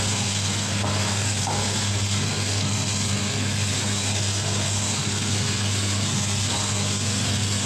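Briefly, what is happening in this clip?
Tortang talong (eggplant omelette) sizzling as it fries in oil in a frying pan, a steady hiss with a few sharp clicks and scrapes of a utensil against the pan as the patties are turned and lifted out. A steady low hum runs underneath.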